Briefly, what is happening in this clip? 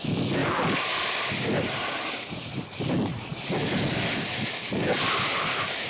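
Snowboard sliding and scraping over snow during a run, mixed with wind rushing over the microphone; the hiss swells and fades over and over.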